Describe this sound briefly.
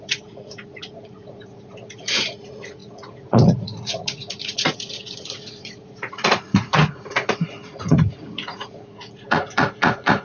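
Small tools being handled on a jeweller's workbench: scattered clicks and knocks.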